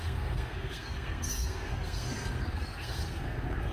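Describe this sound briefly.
Low, steady rumble of a freight train rolling across a steel truss rail bridge.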